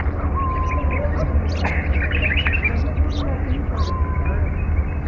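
Small birds chirping in short, scattered notes, with two brief level whistled calls about three seconds apart, over a steady low rumble.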